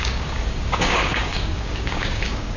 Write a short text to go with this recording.
former palm oil factory and storage, closed since decades, now beeing rebuild as luxus lofts, construction set on ground floor, lots of debris, binaural exploration.